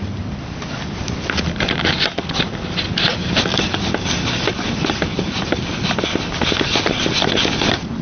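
Camera handling noise as its lens is wiped clean: rubbing and a quick run of clicks starting about a second in and stopping abruptly near the end.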